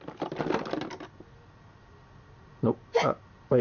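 Hollow plastic toy food pieces clicking and clattering against each other and their box in quick succession for about the first second, then stopping.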